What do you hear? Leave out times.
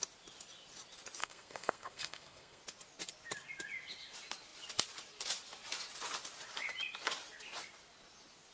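Hands at work on the ground: a blade scraping in loose soil and green wooden sticks knocking and clattering as they are stacked, in many short sharp clicks and knocks. Birds chirp briefly now and then.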